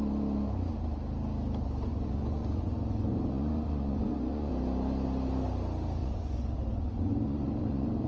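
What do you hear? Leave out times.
ATV engines running, their pitch rising and falling again and again as the throttle is worked on rough ground, over a steady low rumble.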